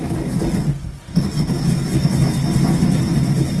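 Granite pestle grinding spice seeds in a heavy granite mortar: a continuous rough, gritty grinding, with a brief pause about a second in.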